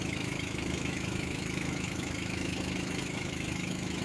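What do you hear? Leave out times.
Engine of a wooden outrigger pump boat (bangka) running steadily while underway.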